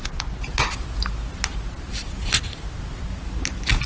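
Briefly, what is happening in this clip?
Fingers handling a Polar FT2 watch's plastic case and rubber strap, making irregularly spaced sharp clicks and taps.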